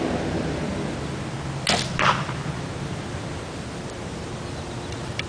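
A compound bow shot: a sharp snap of the string and limbs at release about two seconds in, then a second crack about a third of a second later as the arrow strikes the target. A few faint clicks follow near the end.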